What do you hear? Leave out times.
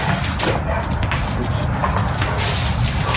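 Water from a garden hose.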